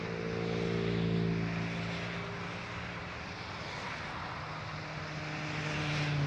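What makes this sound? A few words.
motorcycle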